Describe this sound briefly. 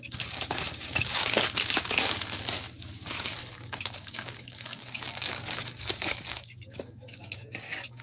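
Thin black plastic bag wrapping being torn and crumpled off a cardboard shipping carton, in irregular bursts of crinkling and tearing with short pauses.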